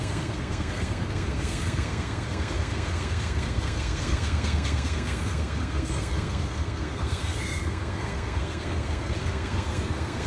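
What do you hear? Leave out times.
Freight train cars, mostly covered hoppers, rolling steadily past: a continuous low rumble of steel wheels on rail.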